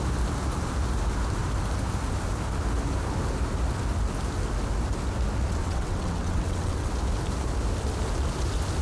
Tempelhofer Feld, Berlin, Deutschland - wind in poplar trees
place revisited, autumn saturday, cold wind
(Sony PCM D50, DPA4060)